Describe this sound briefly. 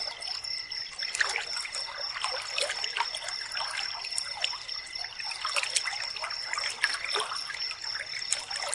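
River water trickling and babbling, with a steady high-pitched, rapidly pulsing trill of night insects running over it.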